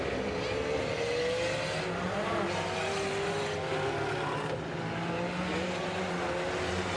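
Several racing car engines running and revving around the track at once, their overlapping notes rising and falling as the cars accelerate and lift.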